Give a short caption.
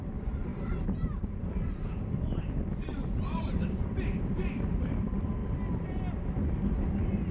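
Steady wind rush and road rumble on a bicycle-mounted action camera's microphone while racing at speed in a criterium pack.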